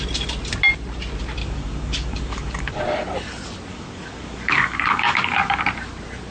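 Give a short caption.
A metal spoon clinking and scraping against a glass jam jar and a ceramic bowl.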